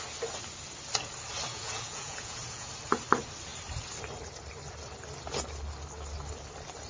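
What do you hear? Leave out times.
Chicken masala gravy sizzling and bubbling in a kadai while a wooden spatula stirs it, with a few sharp clicks of the spatula against the pan.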